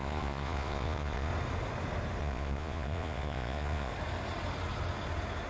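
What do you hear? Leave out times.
Pesa Link diesel multiple unit moving slowly along the platform while shunting, its diesel engines running with a steady low rumble.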